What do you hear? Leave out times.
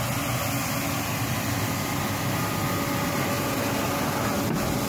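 Walk-behind floor scrubber running, its vacuum motor giving a steady hum and whine as the squeegee picks up water from a concrete floor.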